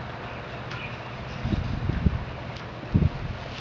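Steady outdoor hiss with a few short, low rumbles of wind on the microphone, about halfway through and again near the end.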